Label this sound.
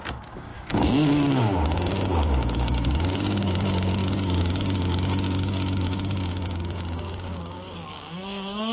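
RC boat engine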